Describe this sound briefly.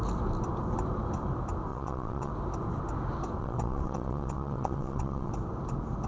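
Steady low road and engine noise of a car driving.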